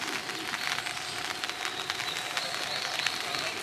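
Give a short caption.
Firewood being broken up into kindling for a campfire.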